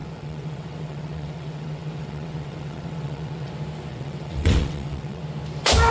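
Kendo sparring: a sharp knock about four and a half seconds in, then near the end a loud impact as a kendoka attacks with a bamboo shinai, followed at once by the start of a long shouted kiai. A steady low hum runs underneath.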